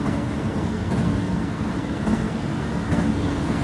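Keihan electric train running, heard from inside the passenger car just behind the cab: a steady low running noise of wheels on rail.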